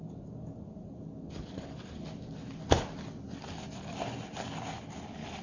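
Paper towels rustling and crinkling as sheets are handled and pushed into a glass measuring cup of water. There is a single sharp snap about two and a half seconds in, the loudest sound.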